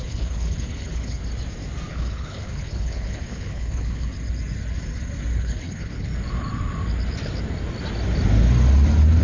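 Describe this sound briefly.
Steady outdoor drone of insects calling in summer heat.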